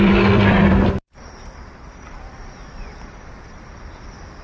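A loud droning sound with steady low tones cuts off abruptly about a second in. It leaves faint outdoor ambience with a thin, steady high insect trill, like crickets.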